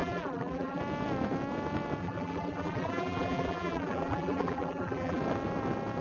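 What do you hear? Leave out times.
Parrot Disco fixed-wing drone's electric pusher motor and propeller whining in flight, the pitch rising and falling with the throttle.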